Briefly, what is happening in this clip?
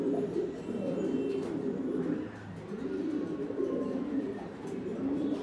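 Domestic pigeons cooing almost without a break, the coos overlapping one another. A cock pigeon is puffed up and bowing, so this is courtship bow-cooing.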